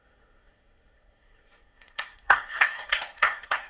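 The last strummed chord of an acoustic guitar rings and dies away, then about two seconds in a pair of hands starts clapping, sharp claps about three a second.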